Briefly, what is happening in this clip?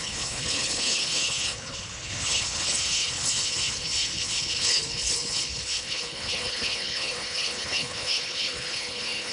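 Angle grinder with an abrasive disc grinding old paint and rust off the steel cylinder of a hydraulic jack: a steady motor whine under a loud scraping hiss of disc on metal. The sound breaks off briefly a few times and picks up again.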